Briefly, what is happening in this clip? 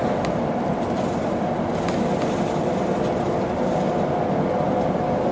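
Cabin noise aboard a BYD large electric bus under way.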